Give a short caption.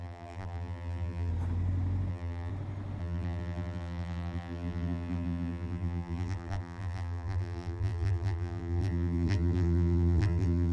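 Sports car engines accelerating hard on the street.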